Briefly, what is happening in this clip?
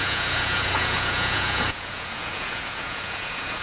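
Large sawmill band saw running, its blade cutting through timber with a steady high whine over a low hum.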